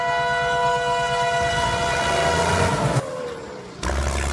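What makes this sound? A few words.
train horn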